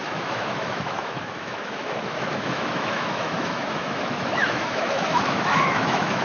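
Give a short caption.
Steady wash of small sea waves lapping on a rocky shore, with some wind noise on the microphone.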